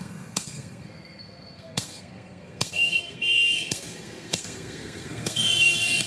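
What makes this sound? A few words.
hammer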